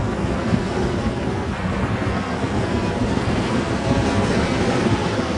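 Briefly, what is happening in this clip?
Pontiac Fiero's engine and road noise while it is driven hard through an autocross course, mixed with wind noise on the microphone.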